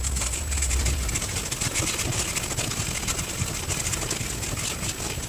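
Knife blade shaving a wooden atlatl arrow shaft: faint, quick scraping strokes along the wood.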